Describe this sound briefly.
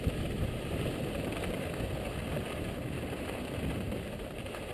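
Wind rumbling on an action camera's microphone during a ski descent.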